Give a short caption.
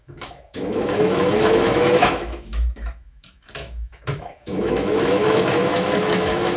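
Electric sewing machine stitching in short bursts.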